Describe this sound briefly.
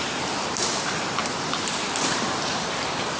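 Light rain falling on wet concrete and puddles: a steady hiss with scattered faint ticks.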